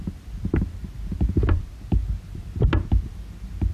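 A stylus tapping and clicking on a tablet's glass screen during handwriting: irregular light taps, with a few sharper clicks, the sharpest about three seconds in.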